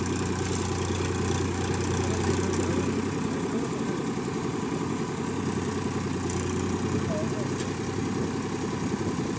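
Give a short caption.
Diesel engine of a Massey Ferguson tractor running a tractor-mounted Satnam 650 mini combine harvester.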